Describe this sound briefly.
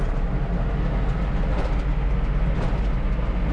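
Farm tractor's diesel engine running steadily, heard from inside the cab while driving.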